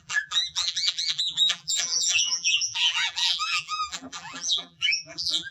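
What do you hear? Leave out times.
A pair of caged Javan mynas (jalak kebo), male and female, calling together in breeding condition. Long runs of fast, harsh chattering and squawking notes, broken by brief pauses.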